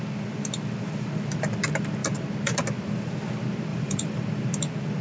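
Computer keyboard keys clicking in irregular taps, with a quick run of typing around the middle and a few lone keystrokes near the start and end.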